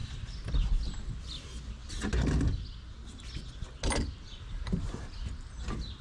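Aluminium-framed solar panel being set down onto galvanized metal strut-channel rails: a clattering clunk about two and a half seconds in, the loudest sound, then a single sharp knock about a second and a half later, with lighter knocks of handling around them.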